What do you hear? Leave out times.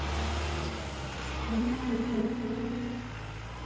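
Kartar 5936 tractor's Kirloskar diesel engine running as the tractor drives past.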